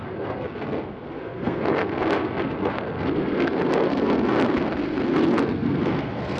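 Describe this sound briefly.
Lockheed Martin F-35A Lightning II's Pratt & Whitney F135 afterburning turbofan loud through a display pass.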